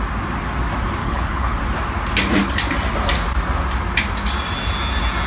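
Conair automatic curl styler being clamped onto a thin strand of hair: a few sharp plastic clicks of handling, then a faint, steady high-pitched sound from the styler starting near the end.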